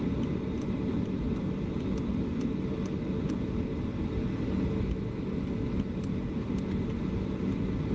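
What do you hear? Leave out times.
Cabin noise of a taxiing Boeing 737-800.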